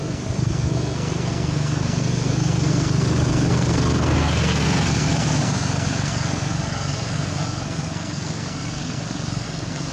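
A motor vehicle engine running with a steady low hum, growing louder around the middle and then easing off.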